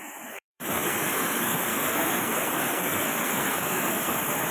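Floodwater rushing and churning through a breach in a paved road, a steady loud rush of water. It is broken by a brief cut to silence just under half a second in, after which the rush is louder.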